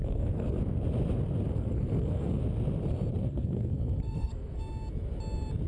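Wind buffeting the microphone of a paraglider in flight, a steady low rumble. About two-thirds of the way through, a flight variometer starts beeping in short tones about twice a second, the signal that the glider is climbing in rising air.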